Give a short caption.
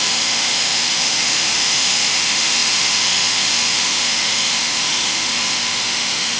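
Sewer hydro-jetter's engine-driven high-pressure pump running steadily at full throttle with a strong hiss.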